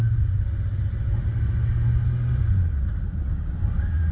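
Kawasaki ZX-10R's inline-four engine running steadily while the bike is ridden, under a heavy low rumble.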